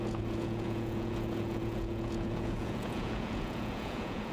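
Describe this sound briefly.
BMW 525i E34's 2.5-litre 24-valve straight-six (M50B25TU) heard from inside the cabin under way, over tyre and road noise.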